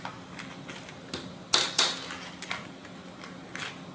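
Small metal nuts tipped out of a plastic parts bag, clicking onto a tabletop with faint crinkling of the bag. The clicks are light and few, the two loudest close together about two seconds in.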